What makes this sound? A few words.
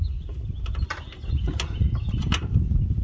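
mower parts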